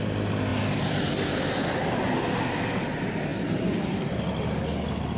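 Road traffic running steadily past, with one vehicle passing louder about one and a half seconds in.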